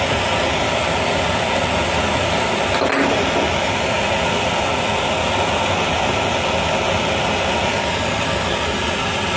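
Steady workshop background hum, with one sharp clack about two and a half seconds in as a softened plastic screwdriver handle is worked off the shaft held in a bench vise.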